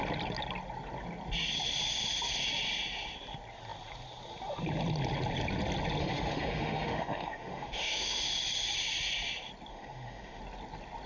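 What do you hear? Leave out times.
Scuba diver breathing through a regulator underwater.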